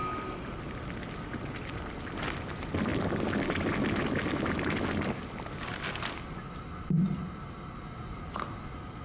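Water splashing and bubbling for a couple of seconds, then a single sharp thump, followed by a lighter click near the end.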